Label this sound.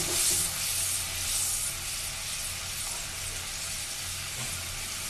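simmering gravy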